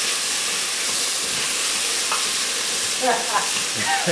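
Beef cubes sizzling as they fry with garlic and ginger paste in a steel pot, while a wooden spoon stirs and knocks against the pot in scattered short ticks. A brief voice sound comes in near the end.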